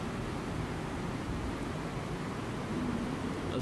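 Steady hiss of background noise in a pause between a man's speech, with his voice resuming near the end.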